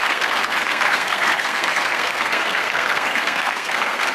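Studio audience applauding, a steady, dense clapping.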